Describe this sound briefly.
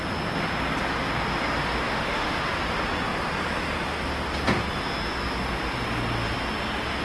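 Steady hum and hiss beside a stationary vintage tram.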